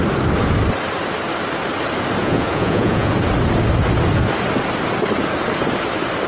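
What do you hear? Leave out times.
Slow queuing road traffic: car engines idling and moving off, heard from a car.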